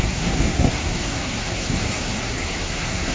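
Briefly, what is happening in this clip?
Steady rush of falling water from Athirappalli Falls, a dense, even roar heard close to the falls.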